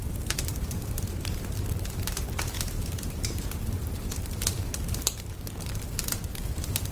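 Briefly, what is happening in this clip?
Wood fire burning: a steady low rumble with frequent sharp crackles and pops from the burning logs.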